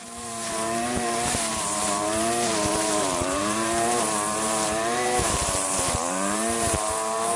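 Curved-shaft string trimmer (weed eater) engine running at high speed while the line cuts grass, its pitch dipping and rising again several times.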